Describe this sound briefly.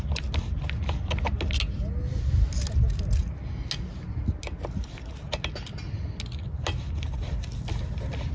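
Metal chainsaw chain links clicking and clinking at an irregular pace as the chain is worked onto the bar and sprocket with a screwdriver, with the screwdriver scraping and tapping against the metal. A steady low rumble runs underneath.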